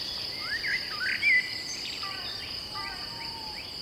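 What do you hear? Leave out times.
Evening woodland ambience: a steady high-pitched insect trill, with a few short chirping bird calls.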